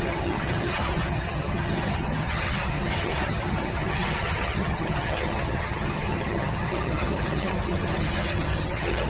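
Heavy rain pelting a moving vehicle's windscreen and body, heard from inside the cab over the steady hum of its engine, with the rain hiss swelling and easing every second or two.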